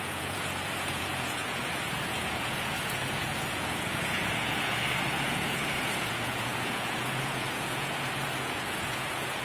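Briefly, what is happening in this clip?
Heavy rain pouring steadily on pavement and trees, swelling a little at times.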